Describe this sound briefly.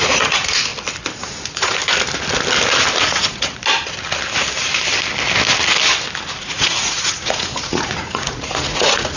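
Clear plastic packaging around a plastic tray of mochi ice cream crinkling and crackling in bursts as it is cut open with scissors and handled.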